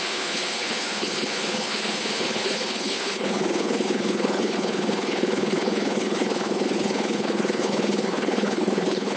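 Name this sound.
circular saw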